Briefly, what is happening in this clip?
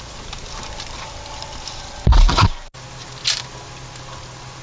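Small paper-and-kindling fire in a fireplace crackling faintly.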